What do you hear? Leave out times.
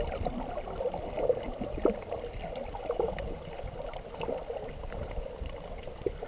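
Underwater reef ambience: water gurgling and sloshing around the submerged camera, with scattered sharp clicks throughout.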